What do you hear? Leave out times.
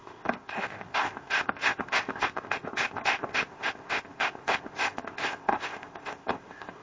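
Hand socket ratchet clicking as it loosens the fasteners of a lower dash cover.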